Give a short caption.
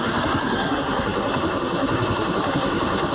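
Wheel Horse C181 garden tractor's single-cylinder Kohler engine running steadily with a rapid firing beat.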